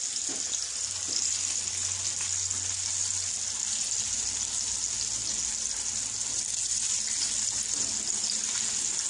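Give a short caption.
Breadcrumb-coated chicken pieces deep-frying in hot oil in a kadai, a steady sizzle, the gas kept low so the raw chicken cooks through.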